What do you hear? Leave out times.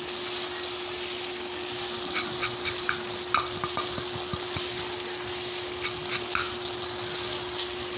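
Chicken frying and sizzling in a wok, with a steady low hum underneath.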